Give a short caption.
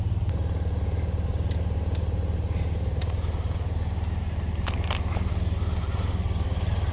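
Motorcycle engine idling steadily, with a few light clicks over it.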